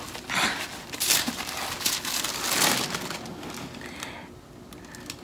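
Tissue paper crinkling and rustling as a shoe is pulled out of its wrapping, in several bursts that die away near the end.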